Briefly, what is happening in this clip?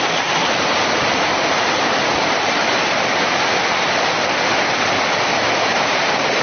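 Heavy hailstorm: hailstones and rain pelting down on the ground in a loud, steady, unbroken rush with no letup.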